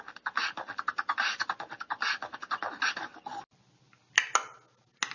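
Fast crunching, clicking chewing sounds of a chipmunk eating, many strokes a second, cutting off suddenly about three seconds in. After a brief gap, a few sharp separate clicks follow near the end.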